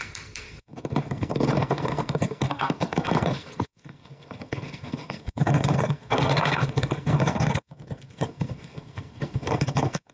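Plastic toy dental polisher from a Melissa and Doug Super Smile dentist kit scrubbing the plastic teeth of the toy mouth model, a scratchy rubbing sound in three bursts separated by short pauses.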